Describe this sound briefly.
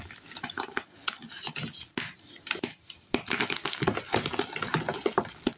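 Pressed blocks of gym chalk being squeezed and crumbled by hand into powder: a dense, crunchy crackle of many small snaps.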